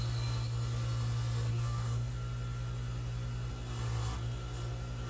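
Dayton bench grinder motor running with a steady hum while its wire wheel brushes heavy rust off a small steel rifle part held against it.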